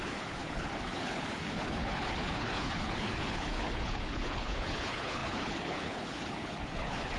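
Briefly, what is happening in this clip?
Ocean surf washing steadily against rocks, with wind buffeting the microphone.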